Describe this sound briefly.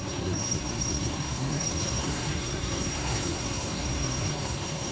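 Table saw running steadily while a walnut board is fed through the blade to rip a strip.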